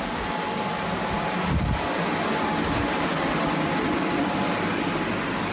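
Industrial drying fans running with a steady rushing noise, drying out a flooded house. There is a single low thump about one and a half seconds in.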